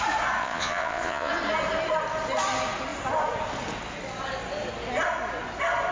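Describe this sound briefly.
A dog barking a few times, in short sharp barks, while running an agility course, over people's voices in a large hall.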